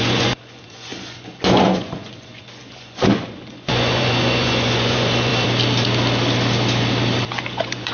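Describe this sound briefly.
Kitchen work sounds: a steady mechanical hum that cuts in and out abruptly several times.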